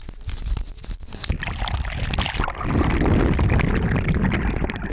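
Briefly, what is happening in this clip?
Loud, muffled rushing and churning of water over a camera's microphone held under the sea surface from a small boat.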